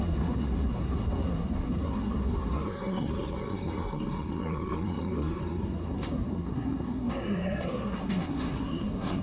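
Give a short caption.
Hankai Tramway streetcar running along the line, heard from inside the car: a steady low rumble of motors and wheels on the rails.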